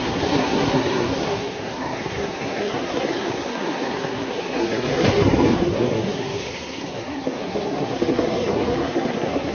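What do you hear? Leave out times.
Rough sea.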